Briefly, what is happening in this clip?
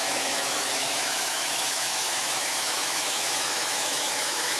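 Kranzle K10/122 TS 240-volt electric cold-water pressure washer running steadily, its motor and pump humming under the loud, even hiss of the high-pressure jet spraying onto paving slabs.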